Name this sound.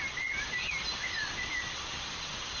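bird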